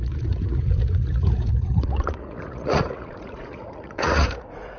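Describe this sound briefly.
Sea water churning and gurgling around a camera held underwater, a muffled low rumble.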